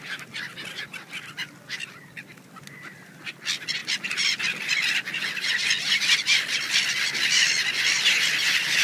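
A large flock of gulls calling while feeding over water, a dense mass of overlapping short calls that grows louder and thicker from about three and a half seconds in.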